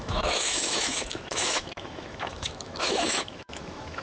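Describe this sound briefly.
Close-miked eating of saucy instant noodles.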